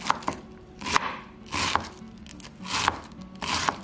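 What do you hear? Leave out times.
Kitchen knife shredding a cabbage half on a wooden cutting board.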